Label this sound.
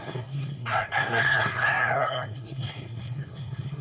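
rooster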